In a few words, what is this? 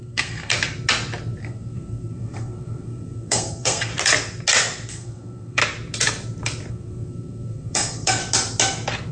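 handling clatter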